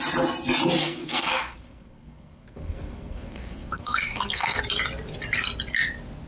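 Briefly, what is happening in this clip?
Wire whisk stirring dry sugar and agar powder in a saucepan.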